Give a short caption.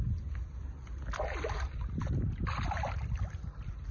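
A hooked brown trout thrashing at the water's surface, making short irregular splashes, over a low rumble of wind on the microphone.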